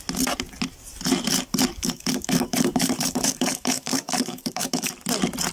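Small metal hammers tapping a chisel and chipping at a soft plaster excavation block: many quick, irregular light taps from two people working at once.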